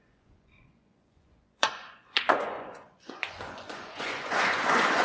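Snooker balls clicking: the cue striking the cue ball about one and a half seconds in, then a couple of sharp ball-on-ball knocks as the red is potted. An audience starts applauding from about three and a half seconds in and keeps going.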